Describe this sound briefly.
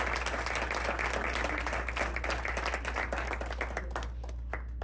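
An audience applauding.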